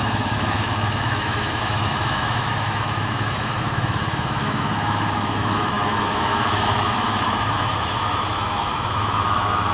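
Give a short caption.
Aérospatiale Super Puma twin-turbine helicopter taxiing, its engines and main rotor running: a steady low hum under a turbine rush.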